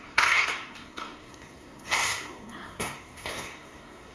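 Metal kick scooter knocking against a concrete floor: a series of sharp metallic clanks, each ringing briefly, roughly a second apart, as the scooter is set down and moved.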